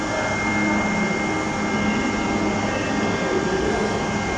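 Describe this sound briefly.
Steady mechanical hum of machinery with a few held tones, under the roof of an aircraft hangar.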